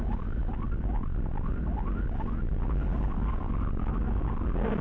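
An emergency siren yelping in quick rising sweeps, about three a second, over heavy wind and engine rumble from the moving motorcycle. The sweeps fade near the end.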